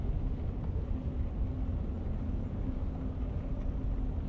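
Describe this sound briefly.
Steady low rumble of city motor traffic with a faint engine hum.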